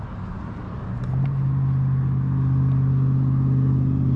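A motor engine running at a steady pitch, coming in about a second in and staying loud.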